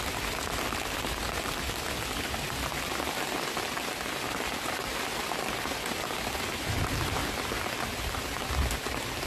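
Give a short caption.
Steady rain falling on a thatched roof and the surrounding trees, a dense patter of many small drop taps.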